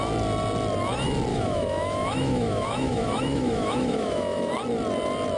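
Radio-controlled Extra 260 model plane's motor running on the ground, its pitch rising and falling over and over as the throttle is worked.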